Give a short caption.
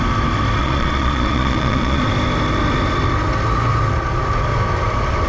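Motorcycle engine running at a steady cruise with wind and road noise, heard from a camera mounted on the bike while riding in a group of motorcycles. The sound is loud and even, with no sharp changes in revs.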